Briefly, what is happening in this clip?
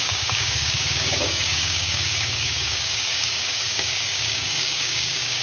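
Floured gizzards deep-frying in a wok of hot oil: a steady sizzling hiss.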